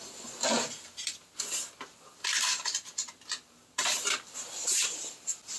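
Hands handling small parts at a workbench: a run of irregular rustles and scrapes, each lasting a fraction of a second.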